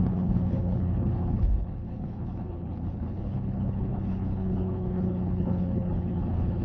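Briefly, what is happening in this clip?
Triumph Tiger 800 XCA's inline three-cylinder engine running under way, its pitch rising and falling gently with the throttle.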